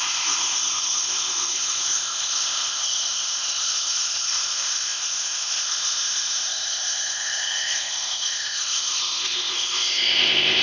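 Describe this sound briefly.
Table saw running and ripping a strip off a poplar drawer front faced with walnut veneer: a steady high-pitched machine sound whose pitch sags slowly during the cut.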